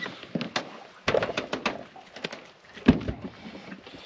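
Handling noises in an aluminium boat: a run of clicks, knocks and clatters, with two heavier thumps on the hull, one a little over a second in and one about three seconds in.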